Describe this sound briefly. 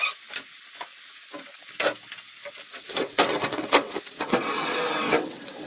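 A large flexible plastic glazing sheet being handled and fitted into a metal door's window frame.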